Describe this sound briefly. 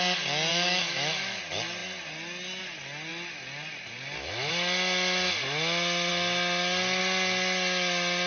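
Stihl MS 881 two-stroke chainsaw cutting through a log, its engine pitch wavering as the chain loads up in the wood.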